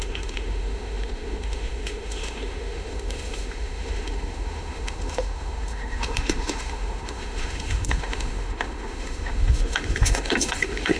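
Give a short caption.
Steady low rumble of river water and wind on the microphone.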